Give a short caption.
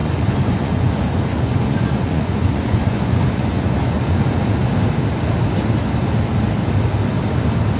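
Steady low rumble of a road vehicle driving at motorway speed, heard from inside the cabin: tyre and engine noise through the closed window.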